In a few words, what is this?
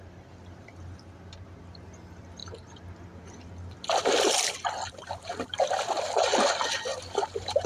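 water splash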